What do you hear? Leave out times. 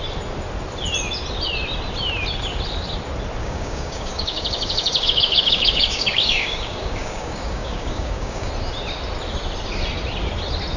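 Wild birds singing, with repeated short down-sliding chirps and two longer rapid buzzy trills, over a steady outdoor background.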